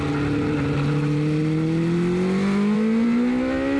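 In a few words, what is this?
motorcycle engine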